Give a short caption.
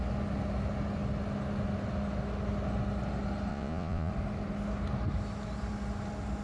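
Horizontal directional drilling rig running steadily, its engine and hydraulic drive pushing a steel drill rod into the ground, a constant hum and rumble.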